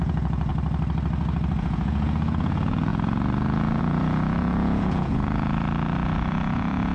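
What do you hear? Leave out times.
Motorcycle engine accelerating through the gears.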